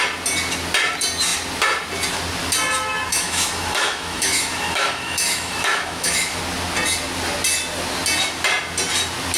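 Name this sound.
spatula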